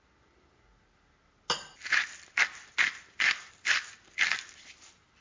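Metal spoon clinking once against a glass bowl, then scraping round it in about eight quick strokes at roughly two a second while stirring granules into the sauce.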